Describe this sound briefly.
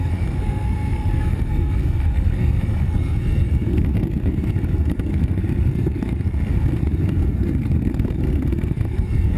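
Loud steady rush of wind at the open jump door of a de Havilland Twin Otter in flight, with the drone of its turboprop engines and propellers carrying a few steady tones.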